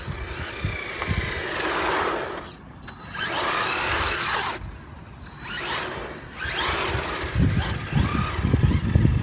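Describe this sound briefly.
Electric motor and drivetrain of a 1:10 Maverick Strada RX rally car whining, sweeping up and down in pitch again and again as the car speeds up and slows down on its runs.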